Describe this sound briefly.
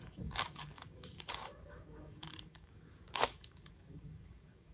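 A plastic 5x5x5 Rubik's cube being turned by hand: layers clicking and scraping as they rotate, in quick irregular runs of turns.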